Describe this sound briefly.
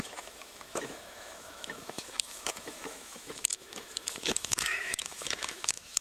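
Scattered light clicks and knocks of fingers working the plastic main landing gear leg and wheel of a foam Durafly T-28 Trojan RC model.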